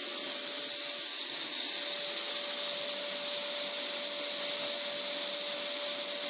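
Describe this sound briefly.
Neuero grain blower (pneumatic grain conveyor), its 7.5 kW electric motor and fan running steadily: a loud, even rush of air with a steady whine.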